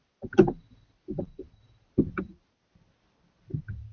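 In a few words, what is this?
keyboard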